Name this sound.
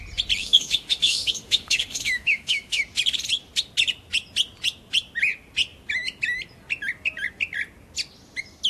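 songbird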